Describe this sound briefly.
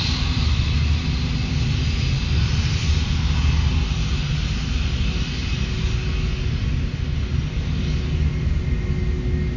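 Airbus A320 jet engines at taxi power as the airliner rolls past: a steady low rumble with a thin high whine held on one pitch.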